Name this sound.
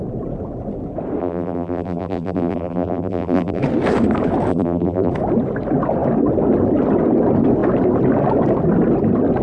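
water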